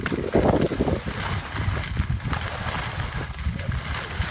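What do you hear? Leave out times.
Wind buffeting the microphone of a camera carried by a moving skier, mixed with the steady hiss and scrape of skis sliding over snow.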